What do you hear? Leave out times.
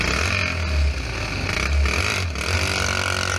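Onboard sound of a dirt-track racing kart's modified Briggs & Stratton flathead engine running hard, revving up and down without a break, mixed with the engines of other karts racing close ahead.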